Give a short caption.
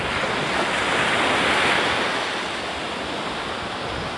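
Steady rushing wind in an open marina.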